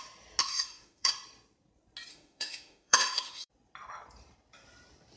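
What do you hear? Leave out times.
A metal spoon knocking and scraping against a small bowl as coarsely ground green peas are scraped out into a stainless-steel mixing bowl.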